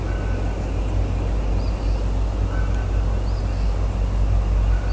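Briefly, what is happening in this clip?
A low rumble growing steadily louder.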